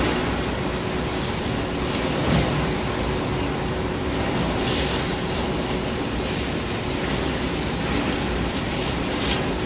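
Steady noise of demolition machinery at work, with an engine hum that stops about five and a half seconds in and a few faint knocks.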